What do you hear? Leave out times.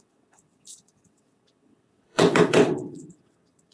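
Loose pennies clinking as they are picked up and dropped back onto a pile: a few faint clicks.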